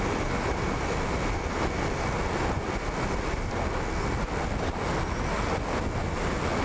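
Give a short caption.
Steady rush of wind over the onboard camera's microphone on an RC flying wing in flight, with a faint steady whine of its motor and propeller underneath.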